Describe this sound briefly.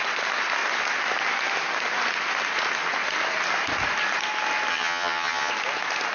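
Large audience applauding steadily, many hands clapping, with a few voices calling out within the clapping.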